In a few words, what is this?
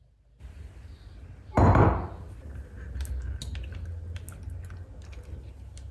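spatula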